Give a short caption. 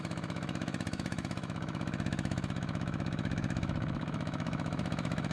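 Single-cylinder diesel engine of a two-wheel walking tractor running hard and chugging as it pulls a loaded trailer of rice sacks through deep mud.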